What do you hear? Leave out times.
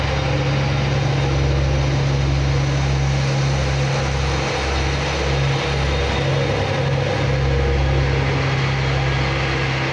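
Underfloor diesel engines of an NI Railways CAF Class 3000 diesel multiple unit working under load as the train pulls away.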